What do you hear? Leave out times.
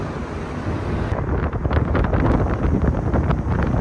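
Wind and road noise from a moving car heard at an open side window.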